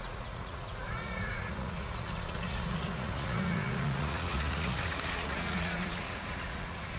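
Steady rush of a river in flood after heavy rain. Under it, the engine of a passing road vehicle hums, rising and falling, and a few bird chirps come in the first two seconds.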